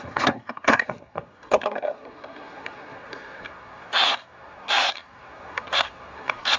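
Handling noise from cordless power tools being moved about: scattered clicks and knocks, with two short scraping rustles near the middle, as the hedge trimmer is picked up. No motor runs.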